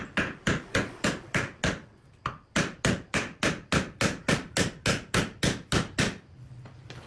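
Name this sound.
hammer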